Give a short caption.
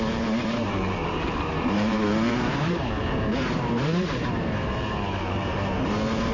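Dirt bike engine under hard riding.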